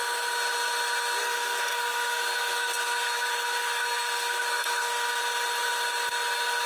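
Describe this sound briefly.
Steady whine of running shop machinery, a motor holding one pitch with several overtones over a hiss.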